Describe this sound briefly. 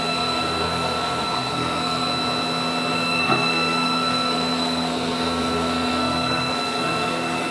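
3D printer carrying a diode laser engraving head, running steadily as it rasters back and forth across the plywood: a steady hum of the stepper motors and cooling fan.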